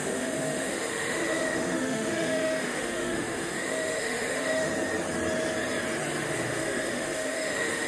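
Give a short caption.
Shark upright vacuum cleaner running while pushed back and forth over carpet.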